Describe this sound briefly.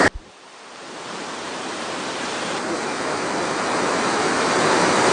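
Steady rush of a waterfall and whitewater rapids.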